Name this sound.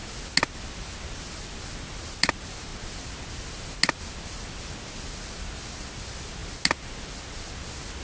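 computer mouse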